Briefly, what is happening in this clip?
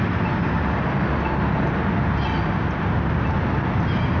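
Outdoor ambience: a steady low rumble with many short, high bird chirps scattered through it.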